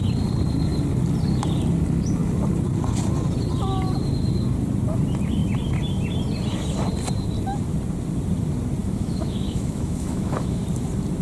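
Outdoor ambience: a steady low rumble of background noise with a few short, high chirps and squeaks scattered over it, including a quick run of them about five and a half seconds in.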